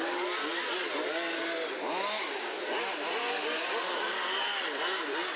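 Several 1:5 scale radio-controlled Formula 1 race cars with small two-stroke petrol engines running together, their overlapping engine notes rising and falling constantly as they rev up and back off.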